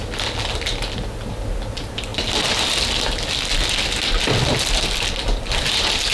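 Clear plastic bag around a robot vacuum crinkling irregularly as the wrapped robot is handled and lifted out of a moulded pulp packing tray, with one thump about four and a half seconds in.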